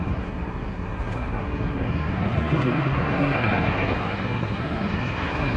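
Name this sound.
airplane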